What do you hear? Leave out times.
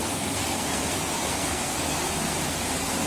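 Steady roar of big whitewater rapids, with a jet boat's engine droning low underneath, its pitch stepping up and down now and then as the boat works in the waves.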